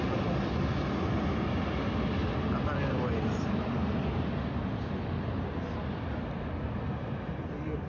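Jet airliner passing low overhead: a loud, steady engine roar that slowly fades as the plane moves away.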